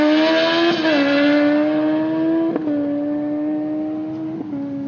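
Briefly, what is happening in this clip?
Kawasaki ZX-14's inline-four engine at full throttle on a drag-strip pass. Its pitch climbs through each gear and drops at four quick upshifts, and the sound fades steadily as the bike pulls away into the distance.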